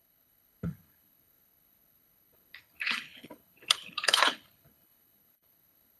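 A single low thump about half a second in, then a short cluster of clicks and rustling scrapes around three to four seconds in, over near silence.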